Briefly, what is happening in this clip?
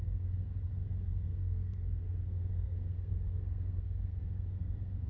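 Steady low vehicle rumble heard from inside a car's cabin in slow highway traffic.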